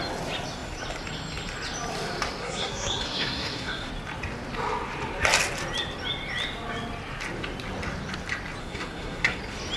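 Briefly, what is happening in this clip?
Small birds chirping in short repeated falling notes over a steady outdoor hush, while a giant panda chews a bamboo shoot.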